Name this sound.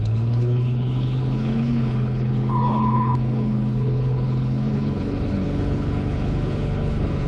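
diesel truck engine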